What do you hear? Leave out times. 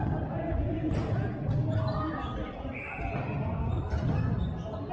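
Futsal game on a wooden hall floor: the ball knocking and bouncing off the boards and players' feet, over players shouting and calling, all echoing in a large sports hall.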